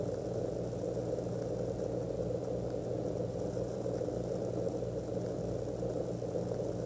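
A machine running steadily: a low electrical hum with a whirring noise over it and no change in pitch or level.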